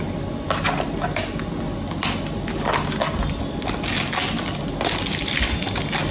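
Small paperboard product carton being opened by hand: scattered sharp crackles and clicks as the flap is pried up, turning to denser crackling and tearing in the last couple of seconds.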